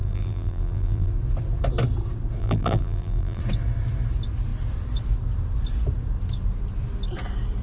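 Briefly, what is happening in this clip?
Low, steady rumble of road and engine noise inside a moving car's cabin.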